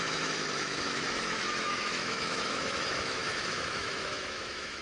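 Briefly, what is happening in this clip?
Scooter engine running at low speed in city traffic, under a steady rush of wind noise on the action camera.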